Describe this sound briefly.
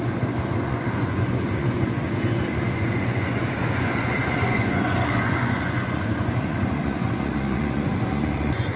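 Motorcycle running steadily at road speed.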